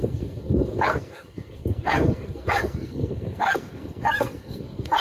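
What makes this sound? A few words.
dog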